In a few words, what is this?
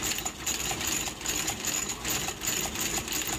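stitching machine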